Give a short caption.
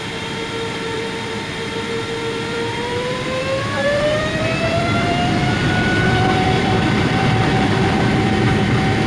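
Jet engine spooling up.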